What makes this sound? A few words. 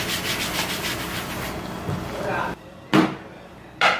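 wiping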